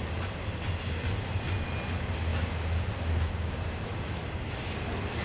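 Double-stack intermodal container cars of a long freight train rolling past close by: a steady low rumble with irregular clicks and clacks from the wheels on the rails.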